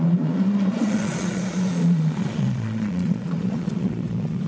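Car engine revving: the pitch rises over the first second, falls back over the next second or so, then holds steady.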